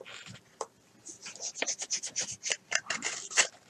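A hockey card being slid into a clear plastic sleeve: a run of quick, soft rustles and scrapes of plastic against card, busiest in the second half.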